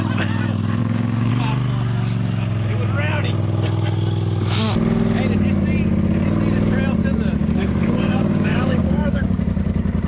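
Off-road vehicle engine idling steadily close by, with people talking and laughing over it. The engine note changes abruptly about halfway through.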